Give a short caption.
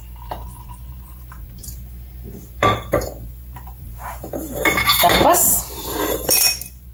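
Glass and metal clinking and clattering as glassware and a mason jar's metal lid with a straw are handled on a stone countertop.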